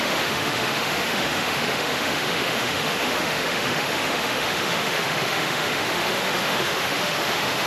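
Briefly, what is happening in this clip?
Steady, even rush of a mountain river's water tumbling over rocks and small falls.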